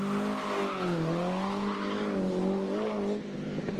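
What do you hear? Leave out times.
Rally cars at full throttle on stage, among them an Opel Kadett C and an Opel Astra kit car. The engines rev hard, climbing in pitch and dropping at each gear change, one car after another.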